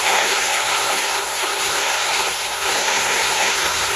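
Shallow creek water running over rocks and small cascades, a steady rushing.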